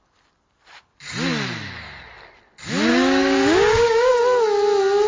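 Eachine Racer 250 quadcopter's brushless motors and propellers: a short throttle burst a little over half a second in that winds down in pitch, then a spin-up about two and a half seconds in to a loud steady whine whose pitch wavers with the throttle.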